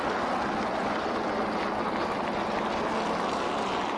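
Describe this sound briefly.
NASCAR Modified race cars' V8 engines running at speed on the track, blending into one steady engine noise.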